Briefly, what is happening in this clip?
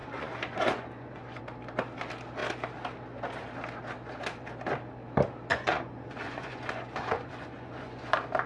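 Plastic packaging and a padded mailer being torn open and unwrapped by hand: irregular crinkling, crackling and small taps, over a steady low hum.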